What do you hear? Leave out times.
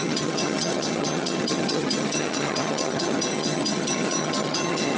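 Carriages of a steam train rumbling and clacking over a level crossing while the crossing bell rings rapidly.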